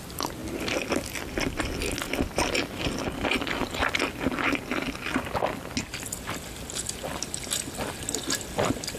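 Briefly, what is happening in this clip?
Close-miked chewing of a mouthful of rice and shumai.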